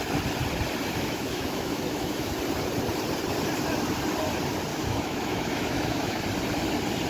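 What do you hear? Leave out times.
Sea surf breaking and washing up the beach: a steady rushing noise.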